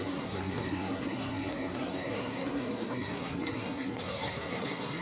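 Inside a moving road vehicle: steady engine and road noise with a low hum, light rattling clicks and one sharper click about four seconds in.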